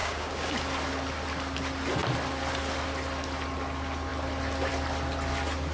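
Low steady hum under a held droning tone, with one sharp sound about one and a half seconds in.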